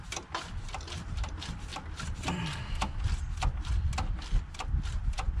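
A wrench clicking and clinking against metal while the EGR tube nut on a Ford 460 V8 is unthreaded, with a quick, irregular run of small taps over a low rumble.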